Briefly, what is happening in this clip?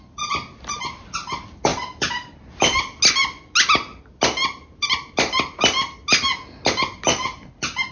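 A squeaky dog toy squeaked over and over as a dog chews it.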